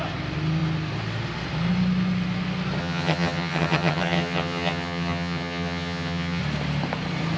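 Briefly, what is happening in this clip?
Jeep Gladiator Rubicon's engine running at low revs, its pitch rising and falling as the truck crawls over snow-covered boulders, with occasional knocks of the tyres and chassis on rock.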